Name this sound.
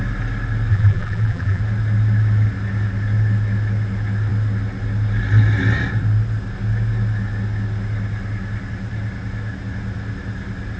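car engine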